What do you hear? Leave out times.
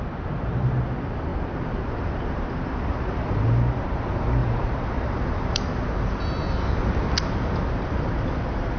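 Steady low rumble of road traffic on the bridge overhead, with passing engine hums now and then. A few sharp clicks and two short bursts of faint high chirping sit on top.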